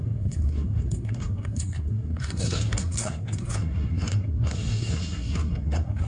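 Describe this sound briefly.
Chewing close to the microphone: irregular crunching and clicking over a steady low hum.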